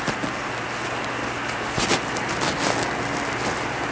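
A rag rubbing and dabbing grease off the gears of an industrial sewing machine, with scattered light clicks, the clearest about two seconds in, over a steady low hum.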